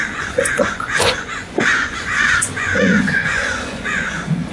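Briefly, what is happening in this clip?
Crows cawing over and over, fairly quiet.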